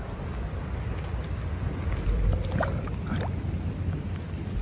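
Steady hiss of rain falling on creek water, with a few small clicks and brief squeaks about halfway through.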